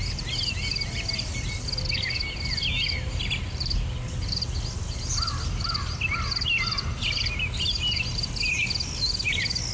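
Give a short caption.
Nature ambience: insects chirping in a steady, rapid pulse, with scattered short bird chirps and a low rumble underneath.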